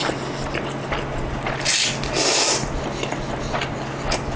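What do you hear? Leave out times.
A person slurping spicy mixed buckwheat-style instant noodles off chopsticks in five short slurps.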